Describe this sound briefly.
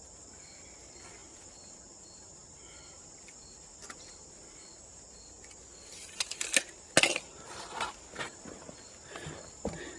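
Insects, crickets by the sound, trilling steadily and high-pitched.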